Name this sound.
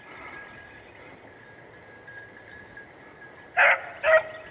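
dog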